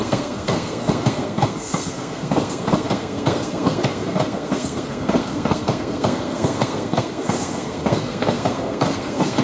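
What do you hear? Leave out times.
Passenger coaches of an Indian Railways express rolling past, their wheels striking the rail joints in a steady clickety-clack.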